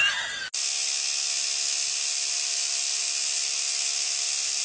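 Electric toothbrush running with a steady, even buzz, starting abruptly under a second in. A brief jumble of other sound comes before it.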